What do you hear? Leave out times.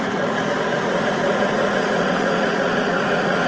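Radio-controlled model tank running.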